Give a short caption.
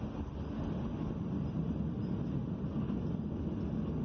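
Sheffield Supertram running along its track, heard from inside the car.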